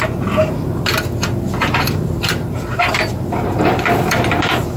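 Open-end wrench ticking and clinking against the brake-line fitting of a 1966 Chevrolet El Camino's front brake as the line is being disconnected: a faint scatter of light, sharp metal clicks, about one or two a second.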